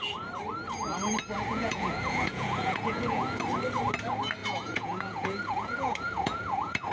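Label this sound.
siren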